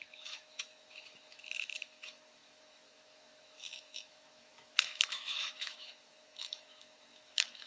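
Thin clear plastic bag crinkling and crackling under fingers as it is handled and turned over, in short irregular bursts, with a few sharper crackles about four and a half seconds in and near the end.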